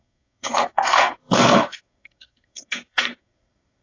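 Plastic clicks and clacks of a Tupperware mandoline slicer being worked by hand, its safety lock and blade mechanism pushed and twisted, with the loudest clack about one and a half seconds in. The blades are not coming up because a second safety is still engaged.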